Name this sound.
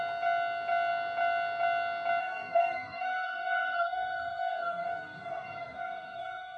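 crossing bell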